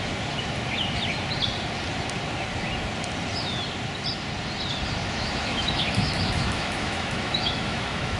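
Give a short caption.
Outdoor ambience: many small birds chirping and twittering in short scattered calls over a steady rushing background noise.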